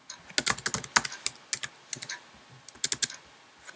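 Computer keyboard being typed on: a quick, irregular run of key clicks as a single word is entered, which stops a little after three seconds in.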